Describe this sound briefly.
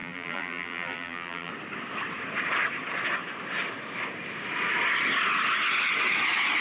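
Jet aircraft of an aerobatic team flying passes, the jet noise swelling and fading, with a falling whine as one jet moves away. The sound changes abruptly several times.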